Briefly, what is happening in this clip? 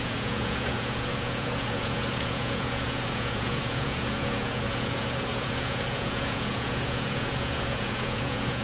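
A steady machine hum, like a fan or air conditioner running.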